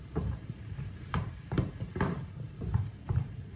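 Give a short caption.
A black cooking spoon stirring sautéing squash, runner beans, onion and tomato in a nonstick frying pan.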